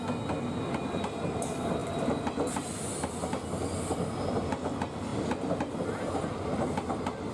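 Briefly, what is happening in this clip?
A passenger express gathering speed close by on the next track.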